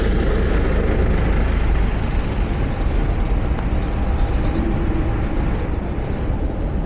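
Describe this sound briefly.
Busy city street ambience.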